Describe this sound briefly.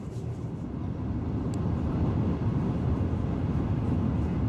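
Steady low rumble and rush of an Italo high-speed train heard from inside the carriage while it runs at speed, around 300 km/h.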